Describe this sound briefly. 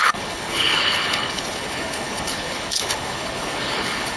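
Blue plastic cord being pulled and woven through the bamboo slats of a stool frame, with three short scratchy clicks.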